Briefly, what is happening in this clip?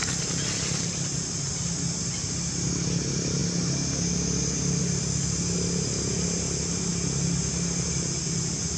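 Steady high-pitched insect chorus, with a low steady hum beneath and a few faint clicks.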